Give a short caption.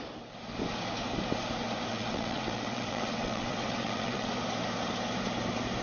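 John Deere 9860 STS combine running while harvesting wheat.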